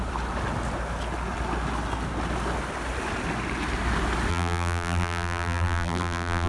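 Wind buffeting the microphone with a steady low rumble, over the wash of choppy estuary water.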